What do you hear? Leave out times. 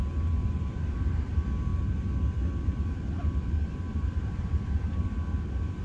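Airbus A380 cabin noise on final approach.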